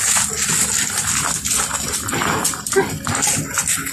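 A dog sniffing and moving about over gravel: irregular soft scuffs and snuffles.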